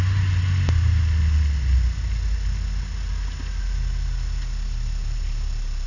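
Race car engine heard from inside the cockpit, running at a light throttle around 2,900 rpm as the car rolls slowly, then dropping to a steady idle near 1,000 rpm as it comes to a stop, about one and a half seconds in. A single sharp click about half a second in.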